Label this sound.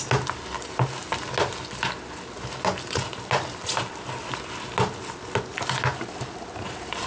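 stirring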